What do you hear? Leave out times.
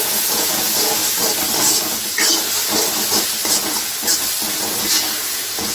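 Onion-tomato paste sizzling in hot oil in a steel wok, with a steel ladle stirring and scraping against the pan.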